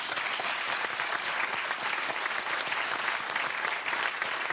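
Studio audience applauding, a dense steady clapping that breaks out suddenly.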